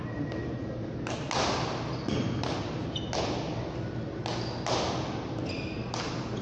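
Frontball rally: the ball is struck by hand, smacks against the front wall and bounces off the floor, giving about ten sharp, echoing impacts, mostly in quick pairs, from about a second in. Under them is a steady murmur of the hall.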